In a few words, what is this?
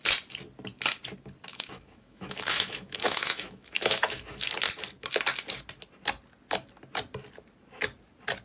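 slime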